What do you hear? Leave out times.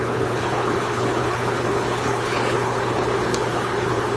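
Battered green tomato slice frying in hot oil: a steady sizzle with a few faint pops, over a constant low hum.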